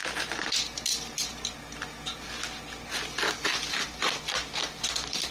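Plastic bubble-wrap packaging being cut with a utility knife and handled: an irregular run of short crackles, scratches and scrapes, busiest at the start and again near the end.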